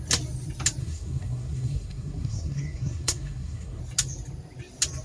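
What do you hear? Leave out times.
Car running slowly, heard from inside the cabin as a steady low rumble, with about seven sharp clicks at irregular moments.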